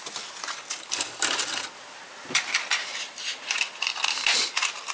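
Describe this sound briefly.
Kindling being handled and fed into a wood stove, with irregular rustling and clicking.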